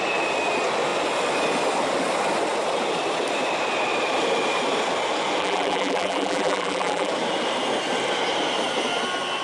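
Siemens electric multiple-unit suburban train passing at speed. Its wheels run on the rails in a steady rumble, with faint high wheel-squeal tones over it. The sound falls away about nine seconds in as the last car goes by.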